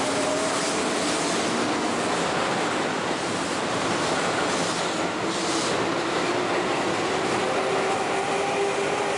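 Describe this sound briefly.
Keihan 6000-series electric commuter train pulling out of a station. Over its steady running noise.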